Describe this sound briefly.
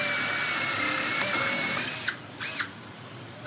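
Handheld power drill boring into the pine chair frame.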